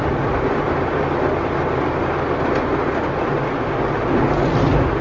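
Heavy monsoon rain drumming steadily on a car's roof and windows, heard from inside the closed car.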